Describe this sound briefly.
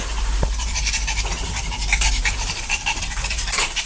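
Chihuahua puppies panting and scuffling in rough play, with many short clicks and scrapes throughout.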